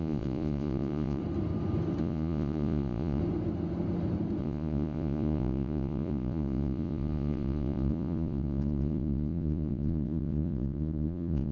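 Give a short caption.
Steady low rumble and engine hum inside a jet airliner's cabin as it taxis to the runway.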